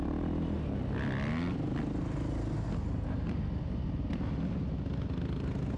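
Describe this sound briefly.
Suzuki LT-Z400 quad's single-cylinder four-stroke engine running loud under way, its pitch rising and falling as the throttle changes a couple of times, with wind noise over the microphone.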